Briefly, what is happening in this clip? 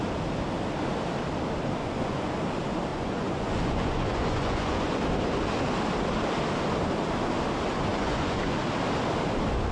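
Rushing river current over rocks and a white-water riffle.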